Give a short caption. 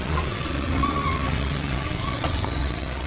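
Hands working the plastic roof-trim fittings in a car's headliner.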